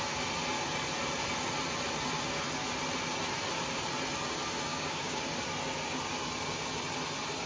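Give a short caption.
Band sawmill running, its blade ripping lengthwise through a large log as the carriage carries the log past; a steady, even noise.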